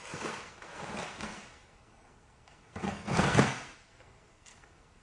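Someone rummaging out of view for a roll of tape: two scraping, sliding noises, the second about two and a half seconds in, louder and about a second long.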